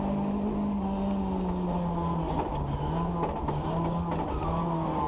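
Rally car engine heard from inside the cabin, pulling hard at high revs; about halfway through the pitch drops and the note breaks up as the driver brakes and shifts down from fourth to second.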